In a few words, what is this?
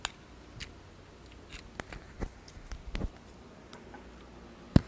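tableware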